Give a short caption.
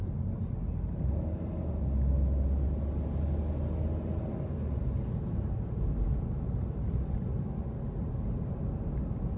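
Car interior noise: a low engine and road rumble, quiet while the car stands in traffic.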